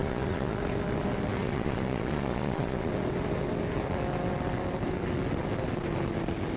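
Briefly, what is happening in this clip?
Motorcycle on the move, filmed from onboard: the engine running steadily under a heavy rush of wind and road noise.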